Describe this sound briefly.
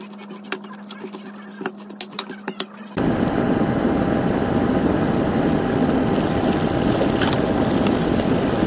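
A spoon clicking and scraping against a stainless steel bowl as kimchi pancake batter is mixed.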